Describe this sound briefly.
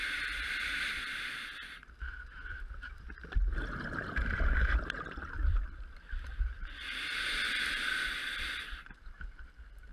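Scuba diver breathing through a regulator underwater.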